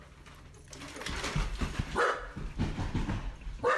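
A small dog barking twice, two short sharp barks about a second and a half apart, over some low shuffling sounds.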